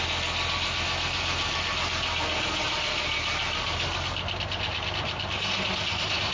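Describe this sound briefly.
Tractor-driven Foley Belsaw circular sawmill: the engine and spinning blade run steadily.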